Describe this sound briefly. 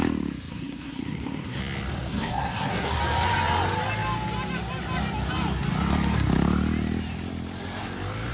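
Off-road motorcycle engines revving up and down in repeated bursts as the bikes crawl and climb over a rocky obstacle section, with people's voices mixed in.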